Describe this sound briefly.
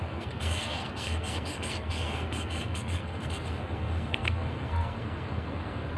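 Felt-tip marker rubbing on paper in short repeated strokes, colouring in a stripe. It is faint, over a low steady hum.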